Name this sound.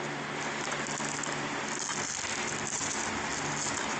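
plastic wrap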